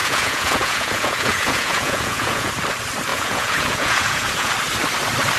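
Steady rushing noise from a moving vehicle on a rain-wet road: wind on the microphone mixed with tyre and rain hiss.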